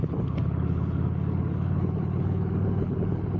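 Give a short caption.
Honda Shadow V-twin motorcycle engine running steadily under way, heard from the rider's seat.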